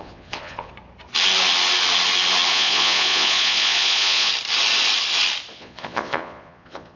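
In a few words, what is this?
cordless ratchet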